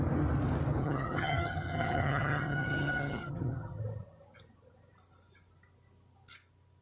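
A rooster crowing in one drawn-out call of about two seconds, over a loud steady rushing noise that cuts off abruptly a little past halfway. After that it is quiet apart from a single soft click.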